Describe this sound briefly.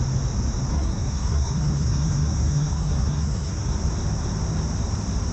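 Steady, unbroken high-pitched chorus of insects trilling in the trees.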